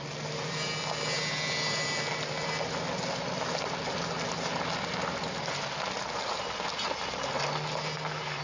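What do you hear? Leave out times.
Pickup truck engine running with a steady low drone as the truck is driven across a gravel lot.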